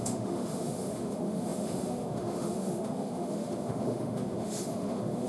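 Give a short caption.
Hands squeezing and working conditioner through a Shih Tzu's soaked long coat, giving wet squelching and rustling.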